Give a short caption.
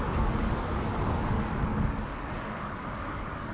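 A motor vehicle passing close by.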